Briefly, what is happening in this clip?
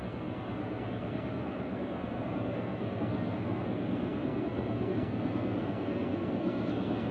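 Diesel locomotives of a Norfolk Southern freight train running as the train approaches.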